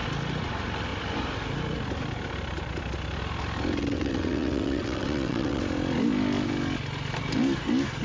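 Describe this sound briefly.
KTM 300 XC-W TPI two-stroke dirt bike engine under way on a steep climb, the revs rising and falling repeatedly.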